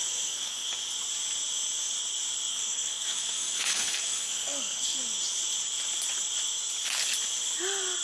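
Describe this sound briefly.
Steady chorus of rainforest insects, a continuous high buzz at two pitches.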